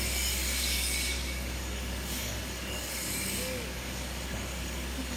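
Steady low hum of a steel fabrication shop, with two stretches of high metallic scraping and squealing, each about a second long, in the first half.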